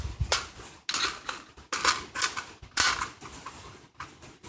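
AR-15 rifle being handled: a run of sharp metallic clicks and clacks as the magazine and action are worked, then one louder clack about three seconds in.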